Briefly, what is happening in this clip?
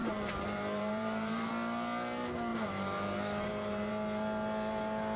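Toyota Yaris rally car's four-cylinder engine heard from inside the cabin at full throttle.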